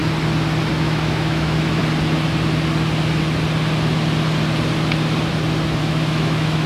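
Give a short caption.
A steady low mechanical hum over an even hiss, unchanging throughout.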